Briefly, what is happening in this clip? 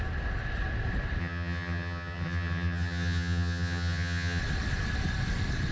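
Wind buffeting the microphone of a moving bicycle over steady city traffic noise, with a thin steady high tone through most of it.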